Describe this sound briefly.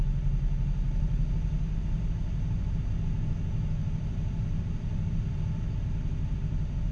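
Cessna 172P's four-cylinder Lycoming O-320 engine and propeller running steadily on final approach to landing, heard from inside the cabin.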